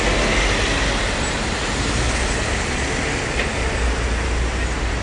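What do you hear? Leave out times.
Steady road traffic of cars and buses passing on a busy road.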